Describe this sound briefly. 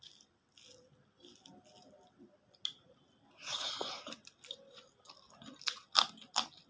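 Close-miked eating sounds: crisp crunching and chewing in runs of rapid crackly crunches.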